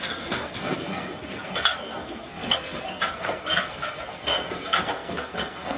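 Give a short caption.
Several dogs eating from bowls at once.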